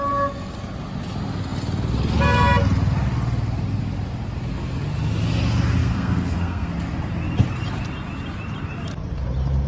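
Road traffic with car engines running low and swelling as vehicles pass. A short car horn honk comes right at the start, and a second, stuttering horn blast follows about two and a half seconds in.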